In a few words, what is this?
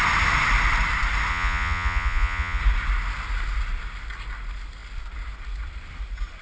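skis on snow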